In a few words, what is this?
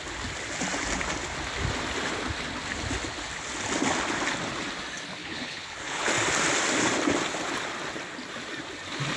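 ocean waves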